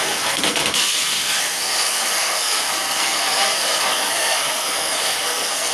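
Varteg Plasma 40 plasma cutter cutting at about 30 amps: a steady hiss from the torch's arc and air jet, with a few short crackles about half a second in.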